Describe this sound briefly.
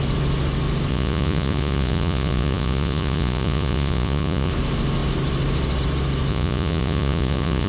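Helicopter in flight: a steady, loud engine and rotor drone with a strong constant low hum and fainter steady higher tones.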